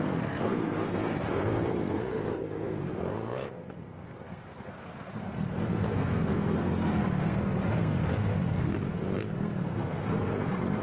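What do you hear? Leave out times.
Several dirt bike engines revving hard as the bikes race past on a muddy grasstrack course, the pitch rising and falling with each throttle change.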